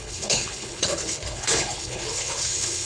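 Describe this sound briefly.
Shredded chicken frying in a wok with a steady sizzle.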